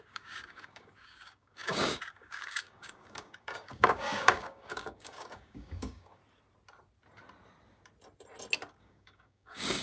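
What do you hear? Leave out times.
Handling noise of thin speaker cables being pulled, rubbed and untangled and a small plastic speaker case being moved: irregular rustles and scrapes, with a few louder ones spread through.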